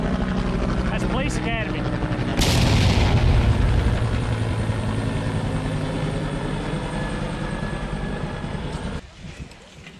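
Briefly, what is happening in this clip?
Helicopter flying overhead.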